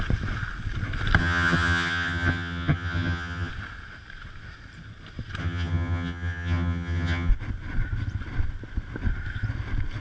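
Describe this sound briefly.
Skis sliding and scraping over snow on a downhill run, with wind rumbling on the camera's microphone.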